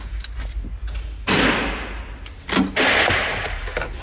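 Work sounds while a hybrid battery is being removed: a few sharp knocks and two short scraping noises from tools and metal parts being handled.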